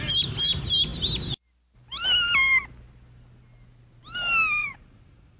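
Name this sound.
kitten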